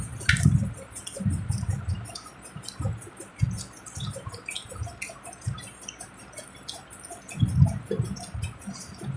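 Several people eating fuchka (pani puri) at once: wet chewing and mouth sounds with small scattered clicks and irregular soft low thumps.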